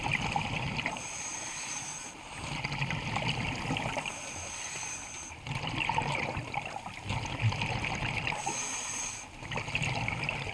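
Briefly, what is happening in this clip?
Scuba diver breathing through a regulator underwater.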